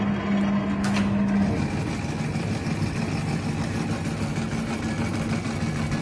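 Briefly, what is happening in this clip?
Xingchi heavy-duty automatic sewing machine stitching a bag handle.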